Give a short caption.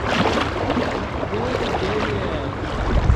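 River water rushing and splashing close by, a steady hiss of current.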